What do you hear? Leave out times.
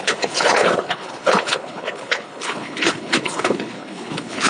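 Tent fabric flapping and snapping in gusting wind: irregular sharp cracks.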